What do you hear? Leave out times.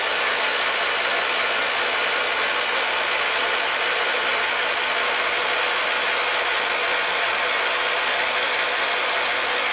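Rock drill of a DT1-14 face drilling rig boring into a rock face: a loud, steady drilling noise with no breaks.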